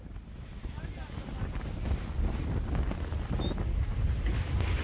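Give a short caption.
Rush of water churning along the hull of a moving ferry.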